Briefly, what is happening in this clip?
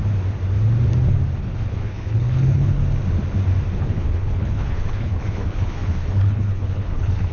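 SUV engine running at low speed in low range as the vehicle wades through shallow lake water.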